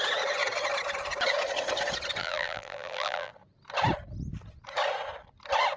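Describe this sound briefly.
Electric drive motors of a homemade 4x4 remote-control pickup whining under load as it drives through sand, the pitch wavering up and down with throttle and load.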